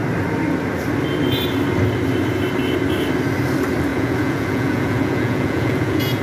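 Doosan DX225LCA crawler excavator running steadily as it digs, its diesel engine giving a continuous low drone.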